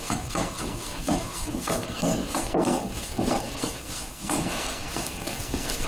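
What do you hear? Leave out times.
Wooden spoon creaming butter and sugar by hand in a glass mixing bowl.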